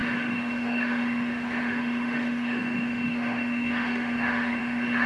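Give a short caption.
Steady hiss of a steam locomotive standing with steam up, under a constant low electrical hum and a thin high whine, heard through a TV speaker from an old tape.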